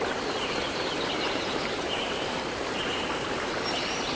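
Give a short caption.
Steady sound of running water, a flowing stream.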